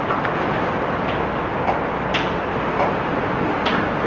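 Chalk on a blackboard while writing: a handful of short, irregular taps and scratches over steady room hiss.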